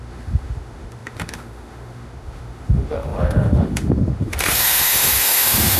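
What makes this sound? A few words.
cordless ratchet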